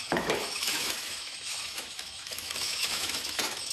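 A Christmas door-hanging decoration jingling and clinking as it is handled and shaken, with a sharper knock about a third of a second in and another near the end.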